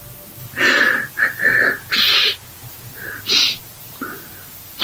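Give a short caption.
A man crying quietly: faint, irregular sobs, sniffles and shaky breaths, about a dozen short bursts.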